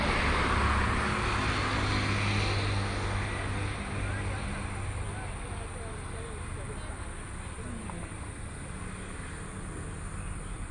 Shangzhi Rd., Hualien City - on the roadside
Selling vegetables on the roadside, Traffic Sound, Crowing sound